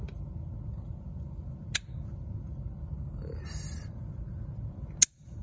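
Diagonal cutters snipping a nylon zip tie: two sharp snaps, about one and a half seconds in and again near the end, over a steady low hum.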